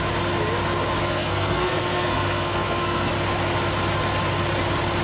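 Airport crash tender's engine and fire pump running steadily while its roof turret throws a water jet, with a constant tone over a low hum and the even rush of the spray.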